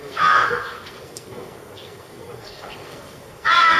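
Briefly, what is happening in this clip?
Crows cawing.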